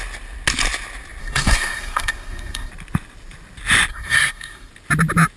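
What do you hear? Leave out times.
Ducks quacking and geese honking.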